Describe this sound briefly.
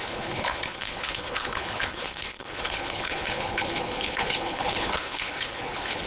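A pet rodent gnawing and crunching hard food held in its front paws: a run of irregular sharp cracks and crackles, some of them loud.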